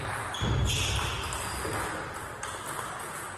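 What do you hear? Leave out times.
Table tennis ball being struck back and forth in a rally, a series of sharp clicks off the rubber-faced paddles and the table.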